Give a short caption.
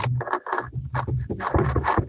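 Paper towel dabbed and rubbed against wet watercolor paper to lift paint into patterns: a series of about five short rubbing strokes.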